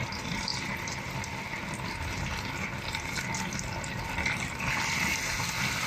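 Grated raw potato frying in a pan of hot oil: a steady sizzle that grows a little louder about four and a half seconds in as more of the rösti batter goes into the pan.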